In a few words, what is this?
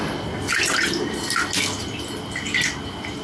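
dripping water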